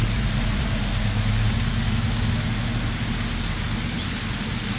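Steady low mechanical drone with a broad hiss over it, unchanging throughout.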